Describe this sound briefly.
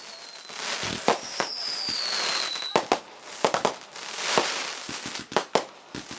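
Consumer aerial fireworks going off in quick succession: many sharp bangs and crackling bursts.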